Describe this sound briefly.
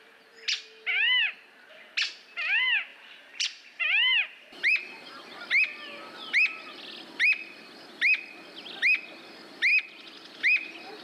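Squirrel cuckoo calling.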